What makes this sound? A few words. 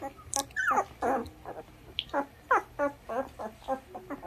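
puppy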